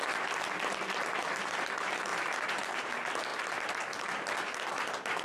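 Audience applauding: a dense stream of hand claps that slowly grows quieter.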